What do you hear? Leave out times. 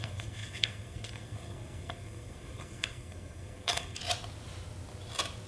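Pen-style craft knife cutting through layered cardstock: irregular short scratches and sharp clicks as the blade is drawn along the edge.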